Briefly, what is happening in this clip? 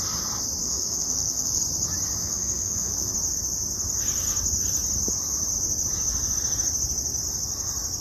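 Insects chirring in a continuous high-pitched drone over a low rumble.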